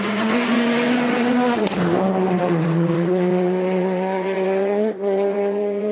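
Rally car engine running hard at high revs. Its note drops sharply about one and a half seconds in, as at a gear change, then climbs steadily again, with a brief break in the sound about five seconds in.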